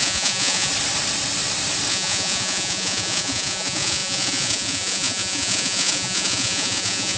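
Steam blower ring in a vertical fire-tube boiler's smokestack hissing steadily as live steam is jetted up the stack to force draft through the firebox fire.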